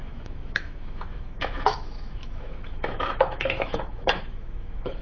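Short clicks and snaps of hand tools at work: wire cutters cutting the motor's two-wire cord, with tools and small parts handled on a wooden bench. The clicks come scattered, thickest about three to four seconds in.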